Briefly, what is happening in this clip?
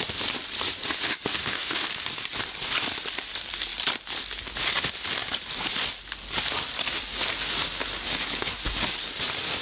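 Bubble-wrap packaging crinkling and crackling as it is handled and pulled open by hand: a continuous run of small crackles and clicks.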